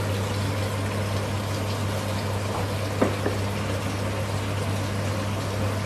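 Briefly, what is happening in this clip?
Chips deep-frying in hot oil in a wok, a steady sizzle over a constant low hum.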